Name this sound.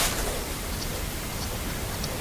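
robot motor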